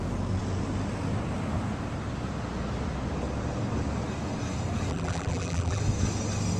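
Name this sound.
traffic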